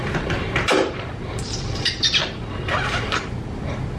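A person's short squeaky mouth noises, kiss-like smacks and chirps, a few in a row.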